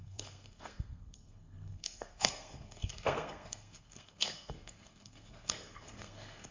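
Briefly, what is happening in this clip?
Glossy slime being squeezed, folded and poked by hands, giving irregular sticky pops, clicks and crackles as air pockets burst and the slime pulls apart, with a few louder snaps.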